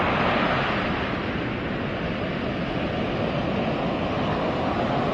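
Pacific Ocean surf breaking and washing up a sand beach, a steady wash of noise.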